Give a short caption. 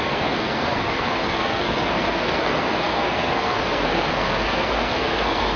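Heavy rain falling steadily: an even, unbroken rushing noise that keeps the same loudness throughout.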